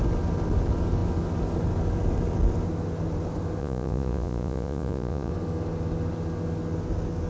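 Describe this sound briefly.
Twin outboard motors running a boat at speed: a steady engine drone over a low rumble.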